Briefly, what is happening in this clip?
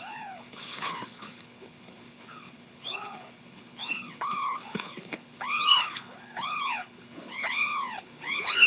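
Three-week-old kitten crying.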